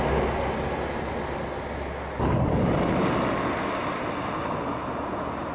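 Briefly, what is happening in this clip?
Motor engine noise that swells and fades several times, as engines pass.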